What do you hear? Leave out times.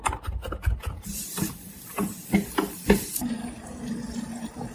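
A chef's knife chopping on a wooden cutting board: quick chops mincing garlic, with a brief hiss.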